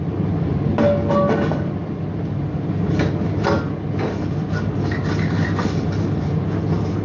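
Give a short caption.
Indesit IDC8T3 condenser tumble dryer running mid-cycle: a steady motor and drum hum with irregular knocks and clicks from the load tumbling in the drum.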